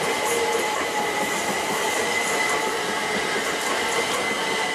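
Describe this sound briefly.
Class 379 Stansted Express electric multiple unit running past the platform.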